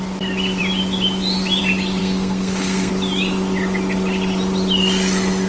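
Songbirds chirping and twittering in quick runs of short high notes over a steady low hum, with two brief hisses in the middle.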